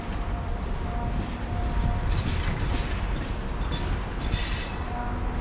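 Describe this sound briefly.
Coal train's hopper cars rolling slowly past on a curve: a steady rumble and clatter of steel wheels on rail, with a few short high squeals from the wheels on the curve.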